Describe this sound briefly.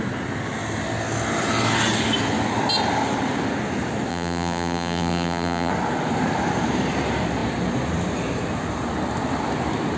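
City road traffic.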